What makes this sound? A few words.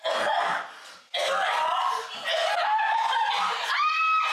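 retching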